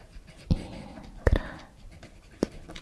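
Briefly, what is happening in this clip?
Ballpoint pen writing on paper in a questionnaire booklet, soft scratching strokes broken by several sharp clicks.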